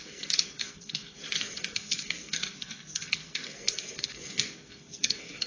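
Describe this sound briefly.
Hand ratchet clicking in quick runs as it tightens down the oil filter bolt on a Farmall Cub engine, with a faint steady hum underneath.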